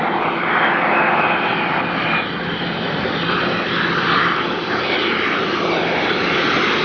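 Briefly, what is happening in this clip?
Boeing 787-9 jet engines on final approach.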